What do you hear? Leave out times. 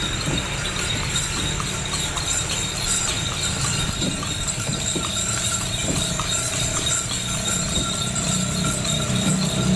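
Horse's hooves clip-clopping steadily on the road as it pulls a cart.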